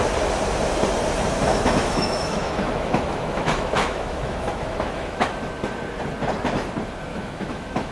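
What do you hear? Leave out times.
Subway train running on the rails, a steady rumble with a squealing edge, fading away. As it dies down, scattered clicks and clacks stand out.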